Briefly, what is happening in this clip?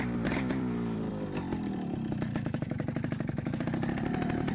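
Yamaha RX100's two-stroke single-cylinder engine revving hard as the bike is ridden, its pitch rising and falling.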